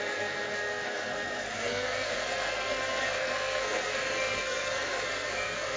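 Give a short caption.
Countertop blender motor running steadily as it blends fruit into a smoothie.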